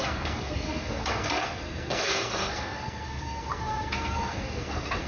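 Plates and metal utensils clinking and clattering a few times over a steady hiss of meat sizzling on a tabletop barbecue grill.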